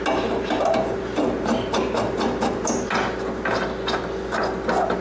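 Nut driver turning screws down through a plastic air box into its metal mounting bracket: a run of irregular small clicks and scrapes.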